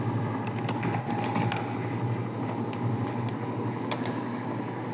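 Scattered keystrokes on a computer keyboard, a few irregular taps in small clusters, over a faint steady hum.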